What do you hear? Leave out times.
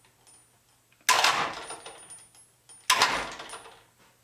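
A tilting-column drill press being swung back from tipped to vertical: a series of metal clanks and knocks.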